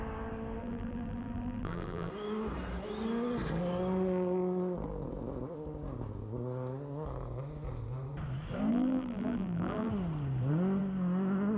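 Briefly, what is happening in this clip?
Rally cars at full stage pace on loose gravel, one after another: engines revving hard, dropping and rising again through gear changes and corners, with gravel hissing and spraying from the tyres.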